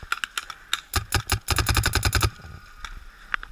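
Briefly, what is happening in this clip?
Paintball markers firing: scattered single shots.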